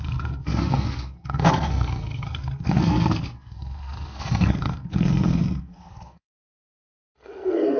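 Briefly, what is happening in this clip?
Lion roaring.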